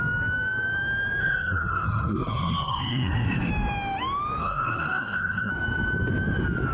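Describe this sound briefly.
Police escort car's siren wailing in slow rising-and-falling sweeps, about two full cycles, over the low rumble of passing motorcycles and traffic.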